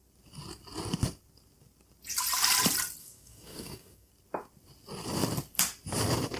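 About a cup of water being poured into a stainless-steel Instant Pot inner pot in a few short pours with pauses between; this is the water that goes in before pressure cooking.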